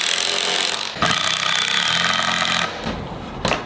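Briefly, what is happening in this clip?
Cordless impact driver driving screws into plywood: a short run, a brief pause.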